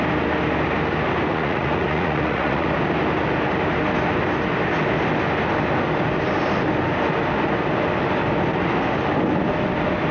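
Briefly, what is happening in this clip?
Inside a JR 313 series electric train running at speed: a steady rumble of wheels on rail with a low hum that shifts slightly in pitch a couple of times.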